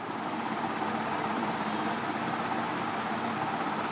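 Pen scratching on workbook paper while a word is written out by hand, a steady, even scratchy hiss that starts just after the beginning.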